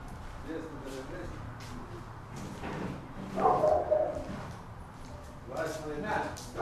Višnjan, Croatia - walk at the top of the village